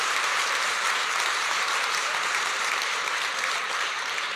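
Large audience applauding steadily: many hands clapping at once.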